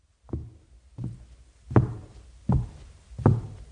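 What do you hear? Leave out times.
A sharp knock.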